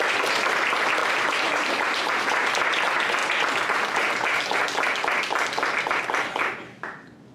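Audience applauding, thinning into a few separate claps and stopping about six and a half seconds in.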